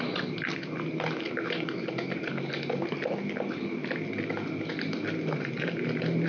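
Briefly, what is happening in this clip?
Soaked, softened bar of soap squeezed and rubbed between wet hands in a basin of lather: irregular wet squelching and crackling with many small clicks, over a faint steady hum.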